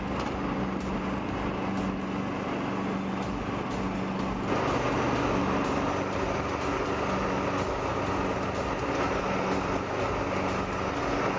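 Craftsman LT lawn tractor engine running steadily as the tractor drives across the lawn on its chained rear tires. About five seconds in, a louder rushing noise joins the engine hum.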